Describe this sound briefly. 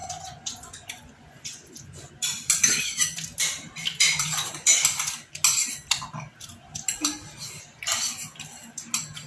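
Metal spoon scraping and clinking against a ceramic bowl in many short, irregular strokes as the last of the yogurt is scooped out.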